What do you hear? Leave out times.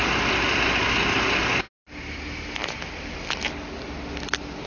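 Double-decker bus engines and street traffic running at a bus terminus, a steady mechanical drone.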